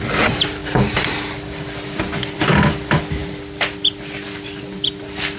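A few short, high peeps from a hatching chick inside a pipped chicken egg, among irregular clicks and knocks, the loudest nearly two and a half seconds in, over a steady low hum.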